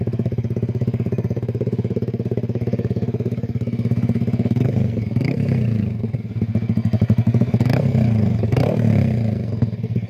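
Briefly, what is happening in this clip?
Yamaha R15 V3's 155 cc single-cylinder engine running through an SC Project aftermarket exhaust, very loud. It idles steadily just after starting.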